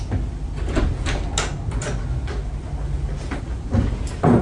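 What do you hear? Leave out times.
Scattered knocks and thumps, like things being handled or a door or cupboard being moved.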